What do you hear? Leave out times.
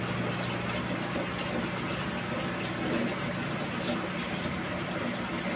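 Aquarium box filter filled with K1 micro media, air bubbling up through it: a steady bubbling with scattered small pops, over a steady low hum.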